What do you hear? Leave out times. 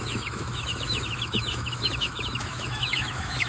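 A brood of five-day-old Cornish Cross meat chicks peeping.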